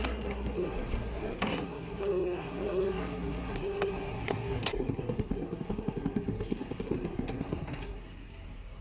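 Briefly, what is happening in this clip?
Flatbed tow truck running.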